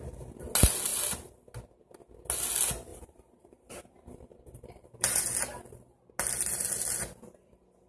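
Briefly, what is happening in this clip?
Stick welder striking short tack welds on a steel frame.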